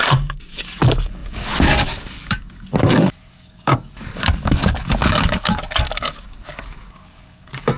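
Cooking supplies handled on a countertop: a string of knocks, clinks and rustling as jars and a gas canister are picked up and set down.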